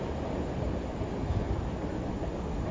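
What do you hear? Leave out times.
A train running past on the line.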